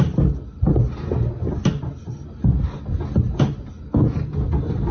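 Wooden rolling pin knocking and rolling over dough on a plastic cutting board: a run of irregular dull knocks, roughly two a second.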